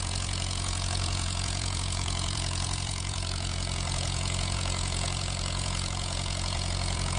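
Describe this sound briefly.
Engine running steadily at a constant speed on 100% producer gas from a biomass gasifier, a low drone with a broad hiss over it.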